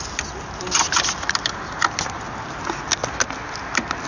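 Irregular sharp clicks and knocks, about a dozen, of hands handling the camera and its mount up close.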